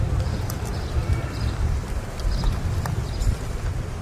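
Wind rumbling on the microphone, uneven and gusty, with a few scattered sharp clicks.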